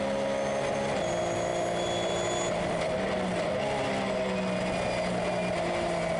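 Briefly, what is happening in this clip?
Porsche 911 race car's flat-six engine at racing speed. It revs up through the gears, its pitch dropping sharply at each upshift, and falls away with downshifts as it slows for corners before pulling hard again.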